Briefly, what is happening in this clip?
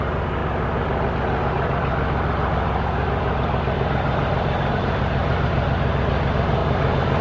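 Model OO gauge diesel locomotive train running with a steady diesel engine drone, growing louder as it approaches and draws alongside with its tank wagons.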